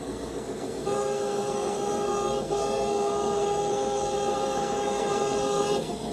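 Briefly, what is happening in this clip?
Truck engine running, with two long blasts of a multi-tone air horn.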